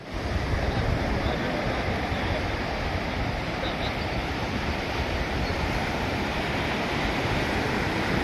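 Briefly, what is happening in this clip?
Sea waves breaking and washing on a sandy beach, with wind on the microphone.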